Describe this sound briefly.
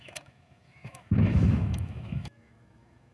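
Light clicks and taps from hands handling small wooden sticks, pliers and a plastic bottle.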